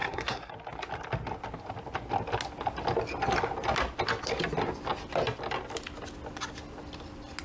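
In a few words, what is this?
paper handling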